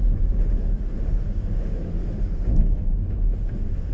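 Tata 1512 truck's diesel engine running steadily while the truck is under way, with tyre and road noise.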